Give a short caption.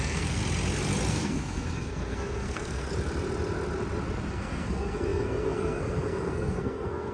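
Motor scooter riding along at speed: wind rushing over the microphone over the steady drone of the scooter's engine.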